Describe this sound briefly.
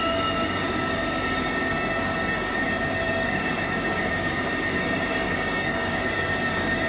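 Inside the cabin of a CH-47 Chinook helicopter, its engines and rotor drive running: a loud, steady drone with several high, steady whining tones on top.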